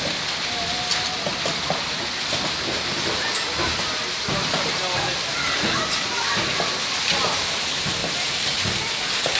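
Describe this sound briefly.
Water pouring and splashing steadily into a water-play exhibit's trough, under the chatter of people nearby.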